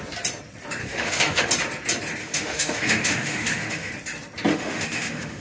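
A steel livestock gate clanking and knocking as it is held open, while a Gelbvieh bull walks through with scattered steps and shuffling, and a sharp knock about four and a half seconds in.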